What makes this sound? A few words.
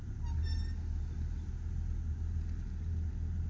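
outboard motor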